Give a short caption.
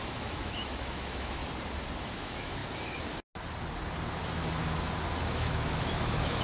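Outdoor ambience of wind buffeting the microphone.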